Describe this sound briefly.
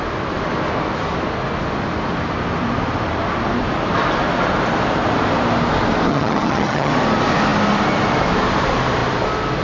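Steady city road traffic.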